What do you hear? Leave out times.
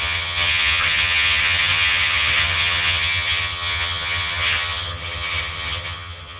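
Wind buffeting a head-mounted action camera's microphone as a mountain bike descends at speed, over the steady hiss and occasional clicks of the tyres rolling on a dry dirt and gravel trail.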